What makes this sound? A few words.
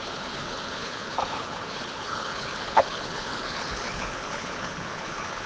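river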